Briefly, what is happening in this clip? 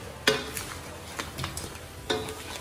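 Crab and prawn pieces stir-fried in an aluminium wok over a steady sizzle, a metal spatula scraping and knocking against the pan.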